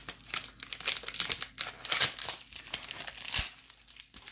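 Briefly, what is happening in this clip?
Plastic mailer packaging being handled, crinkling and rustling in irregular bursts.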